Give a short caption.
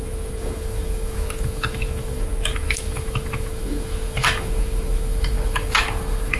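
Computer keyboard being typed on slowly: a dozen or so separate keystroke clicks with uneven pauses between them, over a faint steady hum.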